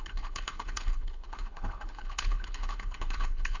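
Typing on a computer keyboard: a rapid, uneven run of key clicks.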